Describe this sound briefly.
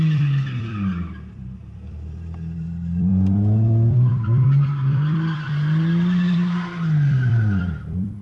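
BMW's engine revving hard, its pitch swinging up and down again and again, while the driven tyres spin and squeal in a smoky burnout.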